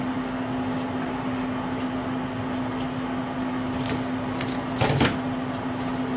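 Steady low hum of a kitchen, with two sharp knocks in quick succession about four and a half seconds in.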